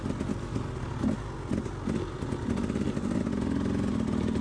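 Dirt bike engine running close by at a low idle, with a few short throttle blips in the middle.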